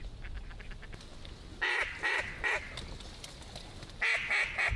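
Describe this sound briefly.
Duck quacks: a loud run of three short quacks.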